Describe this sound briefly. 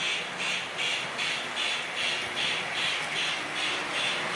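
O scale model train running on its layout track: the locomotive's motor whirring and the wheels of the freight cars clicking in a steady rhythm as they roll over the track.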